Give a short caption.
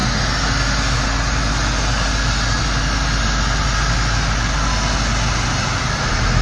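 Tracked asphalt paver running steadily: a continuous engine and machinery hum with a steady low drone.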